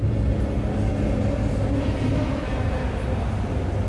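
Steady low rumble of background noise in a large hall, with no distinct single event.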